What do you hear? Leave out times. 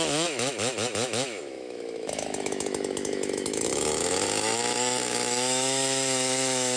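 Chainsaw with a 36-inch bar cutting a felling notch into the base of a large cedar. The engine pitch rises and falls as the bar works under load.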